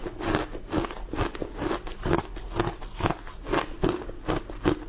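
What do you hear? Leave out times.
Biting and chewing a block of frozen shaved ice topped with passion fruit pulp: a dense, steady run of crisp crunches.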